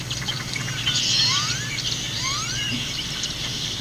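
Outdoor ambience with birds chirping high up, and two short rising calls a little past the middle, over a low steady hum.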